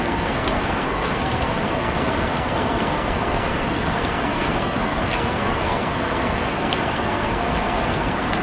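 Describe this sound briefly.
Heavy rain falling steadily on wet paving tiles and puddles: a dense, even hiss sprinkled with sharp ticks of single drops.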